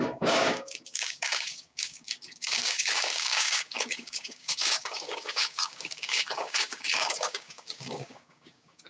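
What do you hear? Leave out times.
Hands opening a sealed Upper Deck Premier hockey card box and handling the cards: a string of short crinkles, tears and clicks of cardboard and wrapper.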